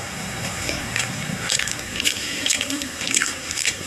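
Close-up chewing of a mouthful of chicken biryani, with a string of short mouth clicks starting about a second in, the loudest near the end.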